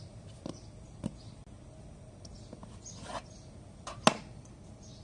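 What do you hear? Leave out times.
A few sharp knocks and taps.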